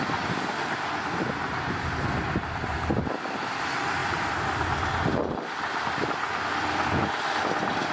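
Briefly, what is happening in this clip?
Shantui DH17C2 crawler bulldozer's diesel engine running steadily under load as it pushes soil, with the clanking and rattling of its steel tracks and blade.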